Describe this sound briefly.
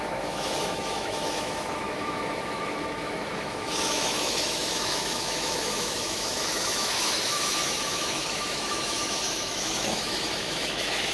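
Uzay 420 metal-cutting band saw running, its blade cutting through a thick-walled steel pipe: a steady machine noise with a hiss from the cut.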